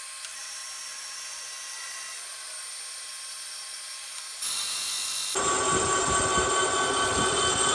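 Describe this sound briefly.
Face mill cutting across the metal base of a dividing-head tailstock on a vertical knee mill: a steady, squealing machining whine with high ringing tones.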